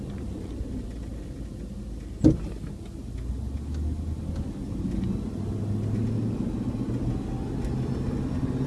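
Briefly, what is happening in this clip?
Cabin sound of a 1999 Jeep Grand Cherokee V8 driving.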